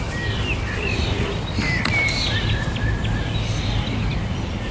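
Birds chirping throughout, with one sharp slap about two seconds in as a flying disc is caught in the hand.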